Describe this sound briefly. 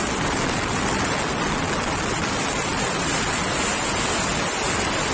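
Wind rushing over the microphone of a Suzuki V-Strom 250 motorcycle running flat out at about 140 km/h, a steady rush of noise.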